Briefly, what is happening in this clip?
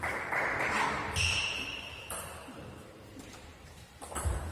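Table tennis ball clicking off the bats and the table in quick rallies, each hit sharp and echoing in a large sports hall.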